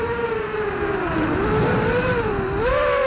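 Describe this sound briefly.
Vortex Pro 250 FPV racing quadcopter's motors whining, the pitch rising and falling with the throttle.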